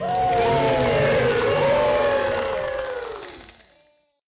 cheering sound
using Voice Recorder on Samsung Galaxy Note 9 record my own voice.
then mix them using Audacity.
cheer, cheering, clap, clapping, glad, positive, reaction, win